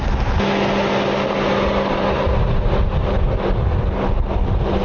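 A Ford Crown Victoria's V8 engine running with a steady hum as the car creeps forward. The sound changes abruptly about half a second in.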